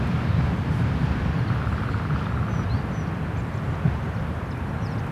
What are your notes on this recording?
freight train passing. then deep forest ambience that somehow escaped being overwhelmed by urban sounds of the industrial district of Poznan.